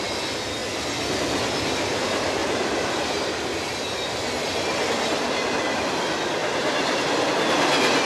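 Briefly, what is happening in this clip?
Freight train cars rolling past at close range: the steady rumble and clatter of steel wheels on the rails, with a thin wavering squeal from the wheels.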